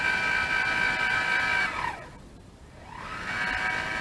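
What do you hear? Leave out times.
Celestron Astro Fi 130 computerized mount's slewing motors whining as the telescope moves.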